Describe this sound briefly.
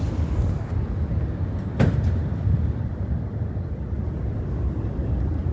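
City street traffic: cars passing with a steady low rumble that swells and fades.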